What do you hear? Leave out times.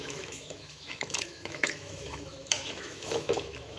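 A metal ladle stirring curry in a metal cooking pot, clinking and scraping against the pot a handful of times, over a steady low hum.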